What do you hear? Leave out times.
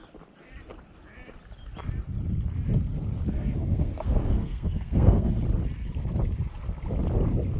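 Birds calling outdoors.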